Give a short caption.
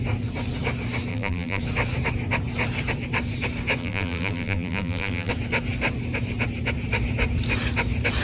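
A border collie–blue heeler mix dog panting quickly and rhythmically with his mouth open.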